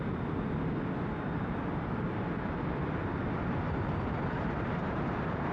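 City street traffic with a tram and cars approaching, a steady noise that slowly grows louder.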